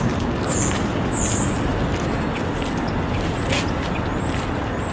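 Small birds chirping: a few short high chirps in the first second and a half, then three thin rising whistles, over a steady background rumble. A single sharp click about three and a half seconds in.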